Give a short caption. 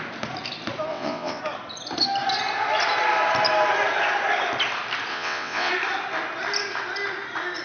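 Basketball game sound in a gym: a ball bouncing on the hardwood court over a steady mix of players' and spectators' voices shouting and calling out, echoing in the large hall.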